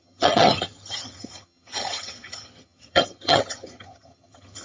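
Metal clanks from a hand balance scale, its steel pan and iron weights knocking together as they are handled. There are a few sharp clanks, the loudest about half a second in and again around three and a half seconds in, with a faint rustle between them.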